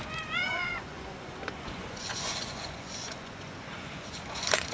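A cat gives one short meow, rising then falling in pitch, about half a second in. There is a sharp click near the end.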